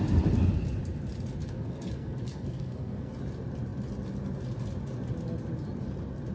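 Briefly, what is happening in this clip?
Electric commuter train heard from inside the carriage, slowing for an emergency stop: a steady rumble of wheels on rail.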